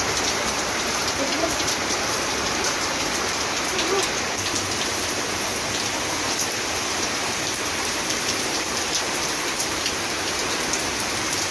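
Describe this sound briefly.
Rain falling steadily on a concrete yard and on tree leaves.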